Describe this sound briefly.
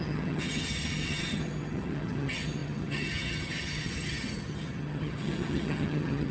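Freight cars rolling past on steel rails: a steady rumble of wheels and trucks.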